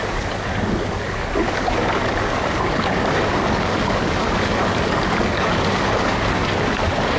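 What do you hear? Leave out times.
Steady rush of rough open-sea water with wind blowing across it.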